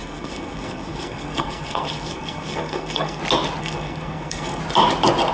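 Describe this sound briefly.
Steel knife and fork clinking and scraping against a ceramic plate while slicing a cooked ribeye steak, in scattered clusters of sharp clicks.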